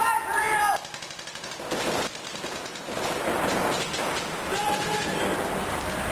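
Paintball markers firing in rapid strings of shots, a dense fast clatter of pops. A loud shout comes in the first second, with a shorter call about five seconds in.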